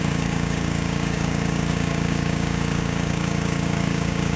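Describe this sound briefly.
Engine of a large water pump running steadily with a constant hum.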